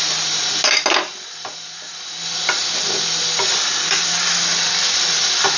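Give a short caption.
Mashed banana stem with spices frying in a pot, sizzling steadily.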